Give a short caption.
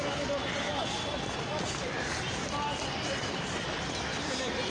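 Footfalls of athletes running sprint drills, with faint, intermittent distant voices over a steady outdoor background noise.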